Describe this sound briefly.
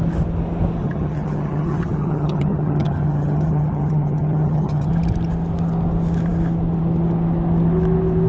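Gyroor Urban Max C1 electric scooter being ridden: a steady motor hum.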